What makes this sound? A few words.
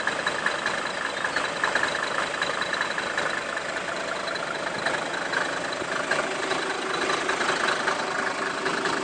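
diesel engine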